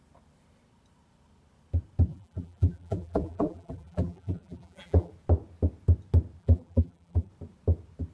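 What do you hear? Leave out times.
Knuckles knocking on a Corvette's cabin floor covered in foil-faced sound deadener: a knock check of how well the freshly installed first-stage deadener damps the panel.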